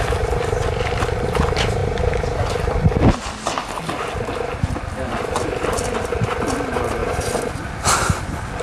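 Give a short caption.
Indistinct voices of children and onlookers at an outdoor game, over a steady hum that breaks off a few times.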